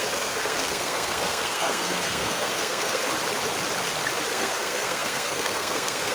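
Shallow, rocky river rushing steadily over and around boulders in riffles.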